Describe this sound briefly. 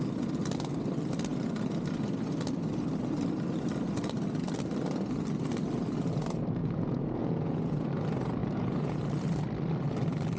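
Minibike engine running steadily while riding, a continuous mechanical drone with a fairly even pitch.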